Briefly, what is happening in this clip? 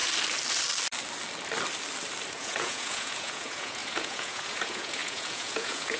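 Grubs frying in hot oil in a metal wok over a wood fire.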